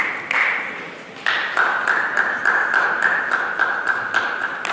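Table tennis ball striking bats and table: a quick, even series of light taps, speeding up to about three or four a second after the first second and a half.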